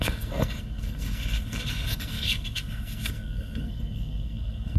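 Handling noise from a multimeter and thermocouple probe held against a water pipe: faint rustling and two sharp knocks, one just after the start and one near the end, over a steady low hum.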